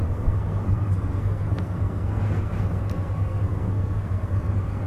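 Steady low rumbling hum of background noise, with a few faint clicks of computer keys being typed.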